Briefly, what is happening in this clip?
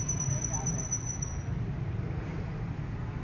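Street traffic, with motorcycle-sidecar tricycles running and passing.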